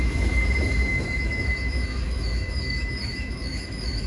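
Freight train's covered hopper cars rolling past with a low rumble. A steady, high wheel squeal holds throughout, with a fainter, wavering squeal above it.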